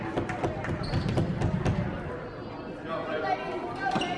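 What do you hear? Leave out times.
A volleyball rally echoing in a large gym: sharp smacks of the ball being struck, mixed with players' calls and shouts from the spectators.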